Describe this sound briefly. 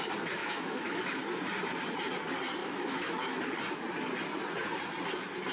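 Goods-train flat wagons rolling steadily past, their wheels clacking over the rail joints in a continuous string of sharp clicks over the rumble of the rolling wagons.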